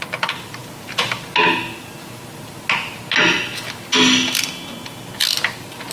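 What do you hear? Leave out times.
Irregular short metallic clicks and rattles of hand tools and parts as a motorcycle's inner shifter arm is fitted onto its splined shaft and its bolt started.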